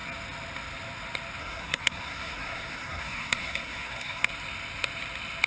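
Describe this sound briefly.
Air rushing steadily past the camera of a skydiver descending under a parachute canopy in rain, with many sharp ticks at irregular intervals, typical of raindrops striking the camera.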